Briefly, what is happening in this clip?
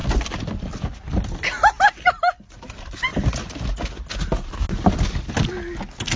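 Irregular knocks, bumps and rustling around a car.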